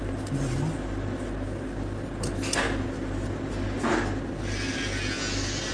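A steady low electrical hum, with a few faint small clicks and scrapes of a hex key turning a screw in an aluminium window tie-rod. A higher hiss joins about two-thirds of the way in.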